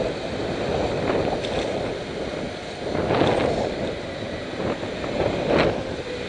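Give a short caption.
Street traffic heard from a bicycle through a helmet-camera microphone.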